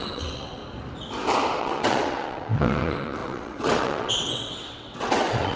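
Squash rally: the ball cracks off the rackets and the walls about once a second, each hit echoing around the court, with short squeaks of court shoes on the wooden floor between hits.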